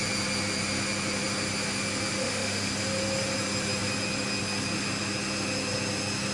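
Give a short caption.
Siemens Siwamat 6127 front-loading washing machine on its final spin: the motor's whine rises slowly as the drum gathers speed, over a steady hum.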